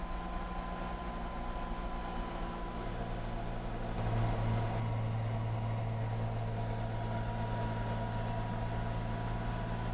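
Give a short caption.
Bell 47G-4A helicopter's six-cylinder Lycoming piston engine running with the main rotor turning, heard from the cockpit. It makes a steady drone with a thin whine above it, and the engine note shifts slightly a few times.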